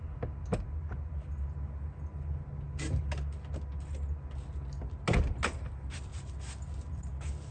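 Scattered clicks and knocks of someone coming out through an Airstream Basecamp travel trailer's side door, with two loud sharp knocks close together about five and a half seconds in, over a steady low rumble.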